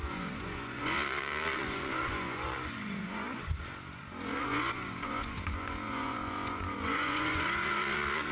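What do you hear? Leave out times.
Honda TRX300EX quad's single-cylinder four-stroke engine at race pace, revving up and falling back over and over as the rider works the throttle and shifts.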